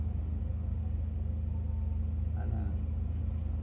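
A steady low hum of a few fixed low tones, typical of a running appliance or electrical hum, with a few faint high ticks.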